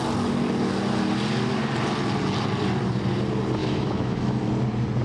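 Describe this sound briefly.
Several dirt-track race cars running laps together, their engines loud and continuous, with the pitch rising and falling as the cars accelerate down the straights and lift into the turns.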